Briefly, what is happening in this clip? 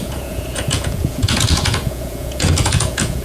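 Typing on a computer keyboard: irregular bursts of key clicks with short pauses between them.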